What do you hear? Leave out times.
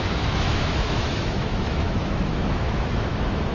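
Heavy Atlantic surf breaking on a rocky shore: a continuous rush of churning foam that swells into brighter hissing surges each time a wave breaks.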